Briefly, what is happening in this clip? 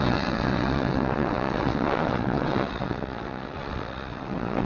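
Heavy wind noise buffeting the microphone of a camera on a moving bicycle, with a low rumble underneath.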